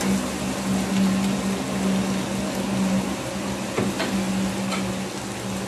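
Breadcrumb-coated pies frying in hot oil in a pan: a steady sizzle with scattered small crackles and pops. A steady low hum runs underneath.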